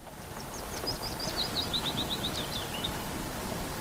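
Outdoor background fading in, with a small songbird singing a quick run of notes that step down in pitch, lasting about three seconds.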